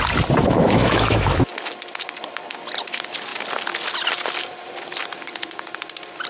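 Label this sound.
wading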